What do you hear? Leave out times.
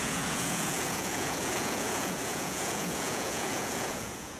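Shinkansen bullet train passing at high speed.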